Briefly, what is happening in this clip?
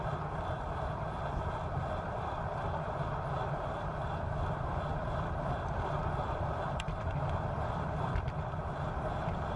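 Steady wind rush and road noise on a bike-mounted action camera's microphone while riding a road bike at speed.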